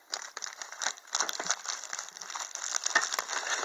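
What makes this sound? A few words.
candy wrapper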